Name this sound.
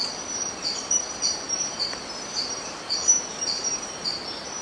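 insect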